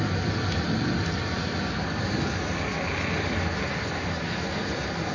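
Hose-fed gas torch burning with a steady hissing rush and a low hum as its flame heats a steel bicycle frame.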